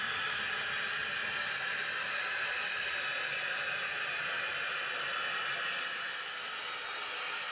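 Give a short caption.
H0-scale model trains running on the track.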